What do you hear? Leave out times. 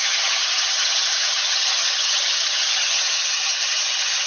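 Onion, garlic and sliced chicken breast sizzling steadily in hot oil in a nonstick frying pan, with a plastic spatula now and then knocking and scraping against the pan as it stirs.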